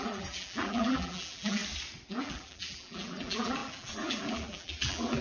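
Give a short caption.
Dogs growling in play while tugging a toy between them.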